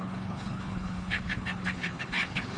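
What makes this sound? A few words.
dog crate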